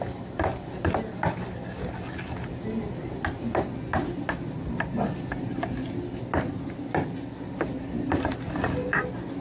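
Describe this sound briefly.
Spoon knocking and scraping against a plastic mixing bowl as mashed avocado is stirred with condensed milk.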